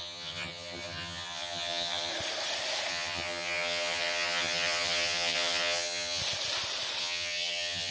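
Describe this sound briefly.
A stream of water gushing into an open well and splashing onto the water surface far below. It is a steady rushing noise that grows louder.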